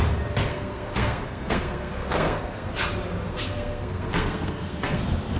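Footsteps walking at a steady pace, a sharp knock about every half to two-thirds of a second, over a low steady rumble.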